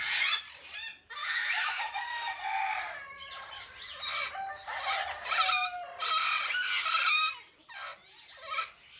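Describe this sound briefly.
Chickens clucking and roosters crowing, call after call.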